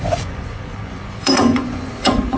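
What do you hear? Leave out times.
A few light knocks and metallic clinks as a metal cutter attachment is handled and fitted onto the spindle of a cobbler's finishing machine. The loudest clink.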